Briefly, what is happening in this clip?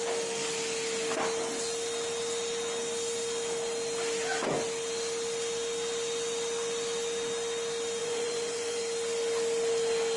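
Numatic Henry cylinder vacuum cleaner running with a steady tone and airy rush of suction.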